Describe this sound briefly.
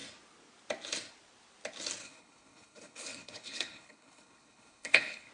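Small kitchen knife dicing green bell pepper on a wooden cutting board.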